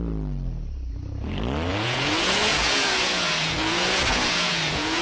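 Autozam AZ-1's small turbocharged three-cylinder engine being revved with the car standing still. The revs fall away, then climb sharply about one and a half seconds in and stay high with a strong rushing hiss.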